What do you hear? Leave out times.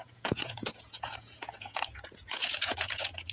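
Clear plastic packaging bags crinkling and rustling in repeated bursts as they are handled.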